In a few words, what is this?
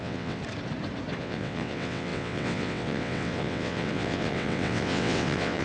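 steam locomotive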